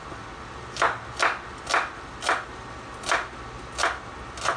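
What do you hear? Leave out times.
Chef's knife slicing a red onion on a wooden cutting board: a crisp knock each time the blade meets the board.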